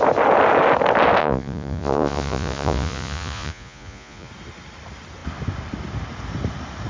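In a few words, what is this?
wind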